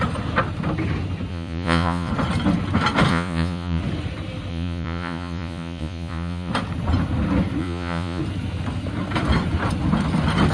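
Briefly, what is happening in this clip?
Cat 323D3 hydraulic excavator at work: its diesel engine runs steadily while the steel bucket scrapes into rock, with irregular clanks and knocks of stones striking the bucket and each other.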